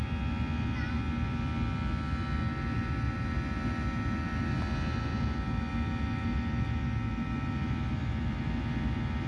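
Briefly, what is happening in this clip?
Boeing 737-800's CFM56-7B turbofan engine at climb power after takeoff, heard inside the cabin beside the engine: a steady low rumble with several steady whining tones above it.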